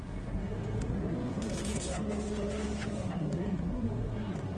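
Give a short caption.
Engine and road noise heard from inside a moving car.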